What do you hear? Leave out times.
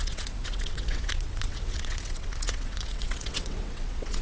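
Crinkling and crackling of a plastic-wrapped four-pack of white erasers being turned over in the hands, a dense, irregular run of small sharp clicks.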